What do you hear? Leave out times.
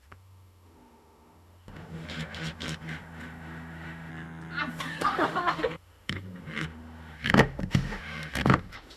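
A corded vibrator switched on.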